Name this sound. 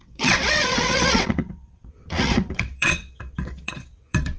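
cordless driver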